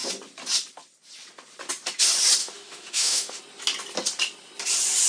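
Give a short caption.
Drywall skimming blade on an extension pole swiping joint compound across a ceiling: a run of scraping swishes, one stroke after another, with a few light clicks between strokes.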